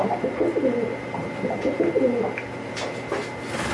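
Domestic pigeon cooing: a series of low coos over the first two and a half seconds.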